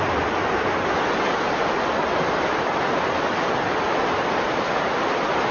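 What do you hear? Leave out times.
Mountain river rushing through whitewater rapids: a steady, dense rush of water with no let-up.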